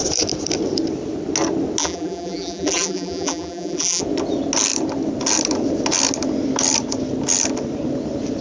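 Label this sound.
ratchet wrench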